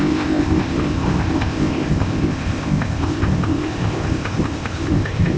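Steady low rumble of a river-rapids raft ride's water channel and machinery as the round raft floats along, with a constant hum under it.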